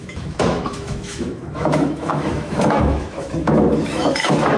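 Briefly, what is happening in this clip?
Irregular knocks and clinks on a glass bowl as a cow eats cereal from it, its muzzle bumping the bowl.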